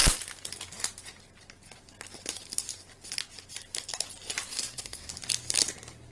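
Foil wrapper of a baseball card pack being torn open and crinkled by gloved hands, with one loud sharp crack just after it starts, then scattered crackling as the wrapper is worked and the cards are slid out.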